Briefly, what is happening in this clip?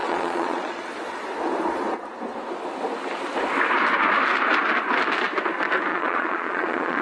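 Thunderstorm: continuous rain with thunder.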